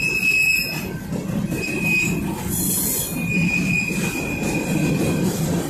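Freight train of covered hopper cars rolling past at close range: a steady low rumble from the wheels and rails, with a high thin wheel squeal that comes and goes. A brief high hiss comes about halfway through.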